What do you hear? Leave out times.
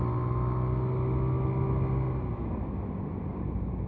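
Small motorcycle's engine running while riding, with rushing wind and road noise.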